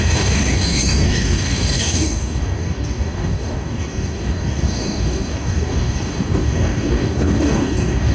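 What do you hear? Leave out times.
Steel open-top hopper cars of a freight train rolling past, with a steady low rumble from the wheels on the rails.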